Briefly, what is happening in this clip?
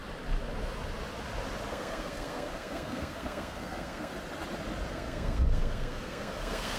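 Sea waves washing and breaking against the foot of rocky sea cliffs: a steady wash of surf.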